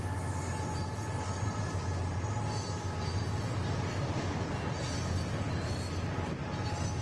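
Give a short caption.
Norfolk Southern freight train passing close by. Its two diesel locomotives go by first.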